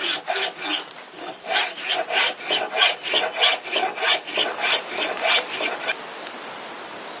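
Hand file rasping back and forth on a knife blade in quick even strokes, about three a second, stopping abruptly about six seconds in.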